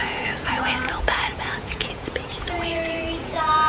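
A woman whispering close to the microphone, with children's high-pitched calls in the background, once at the start and again near the end.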